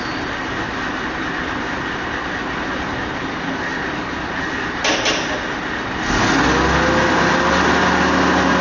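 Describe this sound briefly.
Rear-loader garbage compactor truck running at idle.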